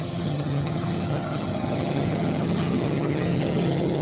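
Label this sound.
car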